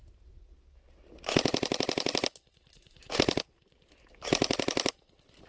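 Airsoft rifle firing rapid bursts on full auto: a burst of about a second, then two shorter ones, with another short loud burst near the end.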